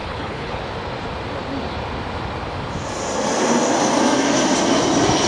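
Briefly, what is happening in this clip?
Airbus A320-family jet airliner engines during approach and landing: a steady jet rush.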